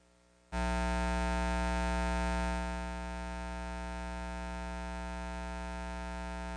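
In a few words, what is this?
mains hum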